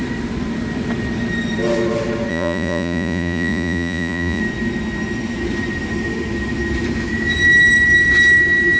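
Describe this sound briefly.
Wheels of a passenger train led by Southern 2-8-2 Mikado steam locomotive 4501 squealing on the curve of a wye as the train moves, a steady high-pitched squeal over a low rumble.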